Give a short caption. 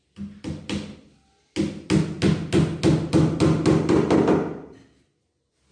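Hammer nailing a wooden board onto a wooden frame. Three separate taps come first.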